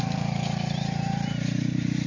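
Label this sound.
aerator engine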